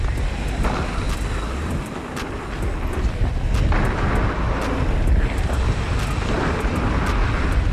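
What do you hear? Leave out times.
Downhill mountain bike ridden fast down a gravel flow trail, heard from a camera on the bike or rider: a steady low rumble of wind on the microphone with tyres crunching over gravel, swelling and easing through the berms, and occasional light clicks and rattles.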